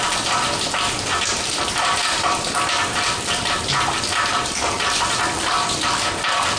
Bonneuil-en-Valois, France - Underground quarry
Into a big underground quarry, water falling from a pit on various objects like bottles. These bottles are covered with a thick layer of limestone.
July 2018